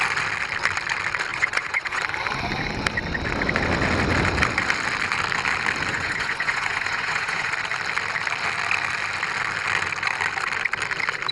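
Slow Stick RC plane's electric motor and propeller running at low throttle on the ground, a steady whir with its pitch wavering early on, then cut off abruptly about a second before the end.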